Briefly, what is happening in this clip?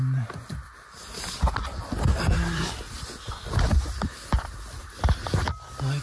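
Rear seat headrests and seatbacks of a small hatchback being handled.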